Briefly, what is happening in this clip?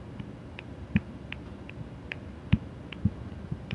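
A hand patting a cat's rump.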